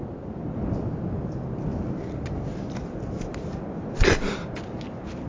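A cardboard box being handled and opened: small scratching clicks of cardboard, then one loud, short rip about four seconds in, over a low steady rumble of outdoor ambience.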